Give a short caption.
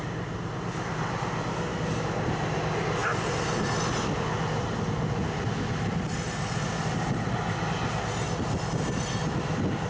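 Class 60 diesel locomotive's eight-cylinder engine running with a steady drone as it hauls a heavy train of tank wagons slowly past, growing gradually louder as it approaches.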